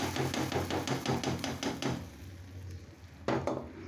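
A metal spoon clinks rapidly against a cooking pot, about six taps a second for two seconds, as a hot garlic-and-chili oil tempering is stirred into dal. One sharp knock follows about three and a half seconds in.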